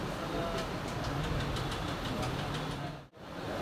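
Busy market hubbub: many overlapping voices, light clatter and a steady low rumble. The sound drops out for a moment near the end.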